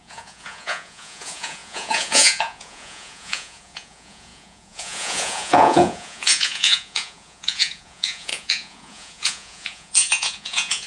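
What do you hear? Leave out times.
A Porlex Mini stainless-steel hand coffee mill being handled: metal parts clink and click as it is taken apart and fitted together.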